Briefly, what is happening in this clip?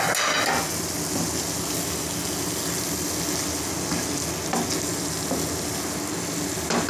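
Wooden spatula stirring sliced eggplant and zucchini in a non-stick frying pan, with scattered knocks and scrapes against the pan over a steady sizzle.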